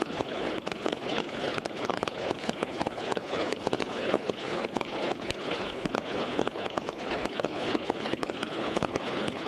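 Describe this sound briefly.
Fireworks display.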